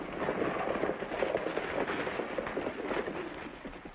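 Several horses galloping on a dirt street, a dense clatter of hoofbeats that eases off near the end as the riders pull up.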